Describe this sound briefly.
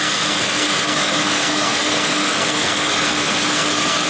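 Vertical band sawmill for round logs running: a loud, steady machine noise with a constant hum.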